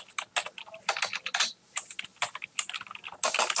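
Computer keyboard typing: a run of quick, unevenly spaced keystrokes as a short phrase is typed.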